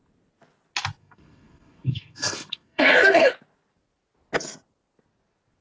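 A person clearing their throat and coughing in a few short separate bursts, the loudest and longest about two and a half seconds in.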